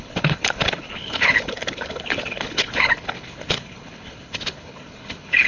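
A hand working wet cement mortar, scooping and pressing it onto a cement tree-stump pot, with a few sharp knocks, the loudest about half a second in and another near four seconds. Faint short animal calls sound in the background every second or so.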